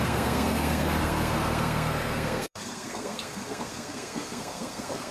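Street traffic noise with a vehicle engine running, cut off abruptly about two and a half seconds in. Then a quieter indoor sound of water trickling in a goldfish aquarium.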